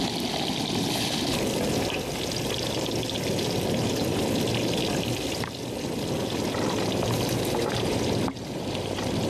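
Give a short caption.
Pieces of marinated balia fish sizzling and crackling as they fry in hot sunflower oil in a kadai.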